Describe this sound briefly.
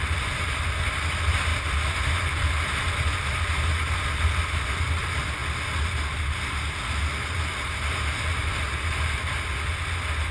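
Wind rushing over the microphone of a camera on a moving motorcycle.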